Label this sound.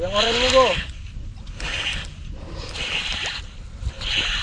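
fishing reel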